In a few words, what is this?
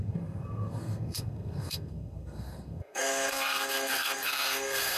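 wood lathe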